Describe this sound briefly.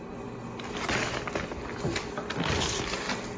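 Small plastic toy parts clicking and rattling as they are worked by hand: a few separate sharp clicks.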